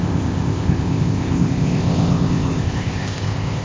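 A motor vehicle's engine running close by amid street traffic, growing louder to a peak a little past halfway and then easing slightly, as it passes.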